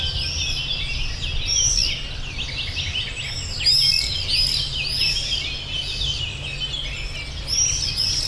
Via S. Francesco, Serra De Conti AN, Italia - bird soundscape
in the small street at the beginning of the stairs where there are no house and you can properly hear the sound from the wood.
(xy: Sony PCM-D100)
Serra De Conti AN, Italy, 26 May 2018